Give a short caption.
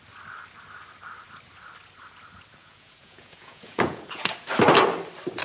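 A bakery dough mixer runs loudly.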